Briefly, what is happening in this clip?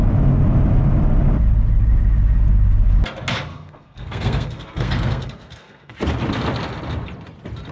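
Clattering and knocking of cattle being moved through metal gates and a stock trailer.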